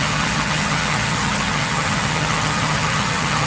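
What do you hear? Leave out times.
Band sawmill's engine running steadily.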